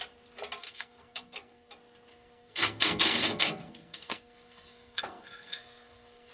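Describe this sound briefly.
Cordless drill-driver run in about six short bursts on screws in a furnace cabinet, with small clicks and metal clinks between them. A faint steady hum sits underneath.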